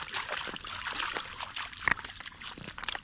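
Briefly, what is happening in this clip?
Golden retriever moving about in a shallow river, with water trickling and sloshing and many irregular small splashes.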